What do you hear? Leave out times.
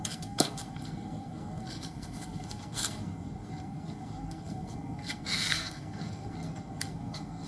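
Small scratches, clicks and rustles of fingers working a servo wire and its connector through a tight gap in a foam model airplane, scattered irregularly over a steady low hum.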